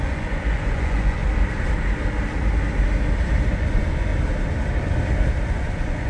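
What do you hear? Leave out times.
Steady low rumble of a car driving at highway speed, heard from inside the cabin: tyre and road noise with the engine under it.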